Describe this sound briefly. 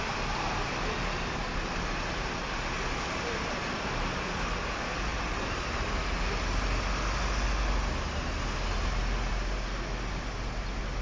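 Busy city street ambience: a steady low rumble of road traffic, with passers-by talking in the background.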